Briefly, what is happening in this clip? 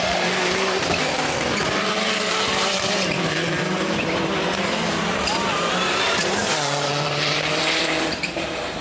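Rallycross Supercar engines racing on the circuit, revving up and down through the gears.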